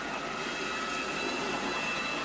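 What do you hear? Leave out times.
RotoVac rotary carpet-extraction tool running as it is worked over carpet: a steady rushing hiss of vacuum suction with a steady high whine in it.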